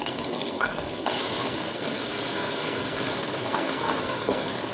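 Pounded chilli and garlic paste sizzling in hot oil in a wok while it is stirred with a spatula. The sizzle grows louder about a second in, with a few light taps of the spatula against the pan.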